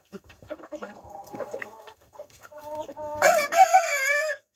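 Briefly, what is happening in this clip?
A flock of barred hens clucking and chattering.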